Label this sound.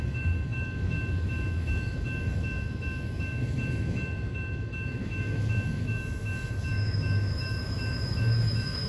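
freight train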